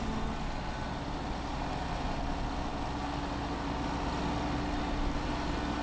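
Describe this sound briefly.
Fendt 724 Vario tractor's six-cylinder diesel running steadily under load as it pulls a Grimme SE 150-60 potato harvester, with the harvester's running gear adding a clattering machinery noise and a few sharp clicks.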